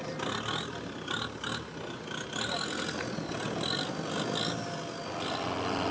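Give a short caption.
Busy street-market bustle.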